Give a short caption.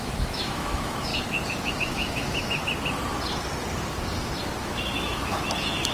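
Small birds chirping.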